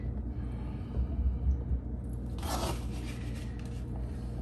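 Soft handling sounds of fresh fruit being picked out of a bowl by hand, with a brief rustle a little after halfway, over a faint low hum.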